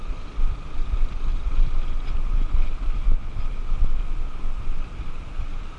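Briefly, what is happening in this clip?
Wind buffeting the microphone of a camera on a moving bicycle, a constant uneven low rumble.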